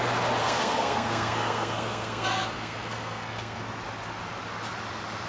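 Loud, steady rushing noise with a low hum running under it, and one short horn toot about two and a half seconds in.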